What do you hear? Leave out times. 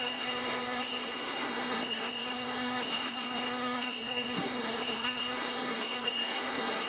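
Steady mechanical hum of the drop-bottom heat-treatment furnace's load hoist lowering its steel work rack. A high beep repeats at a steady pace throughout, with a few light knocks.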